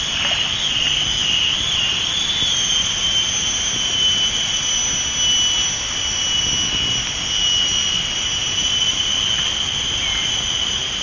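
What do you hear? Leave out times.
Insects chirring steadily.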